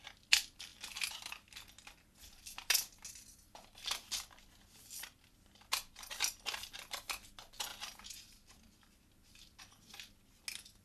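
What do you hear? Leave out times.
3D-printed plastic puzzle box and a small plastic pin being handled: scattered, irregular light clicks, taps and scrapes of plastic parts sliding and knocking against each other, with a few sharper clicks.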